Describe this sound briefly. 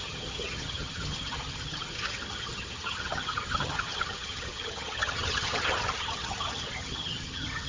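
Small waves lapping and trickling against shoreline rocks, faint.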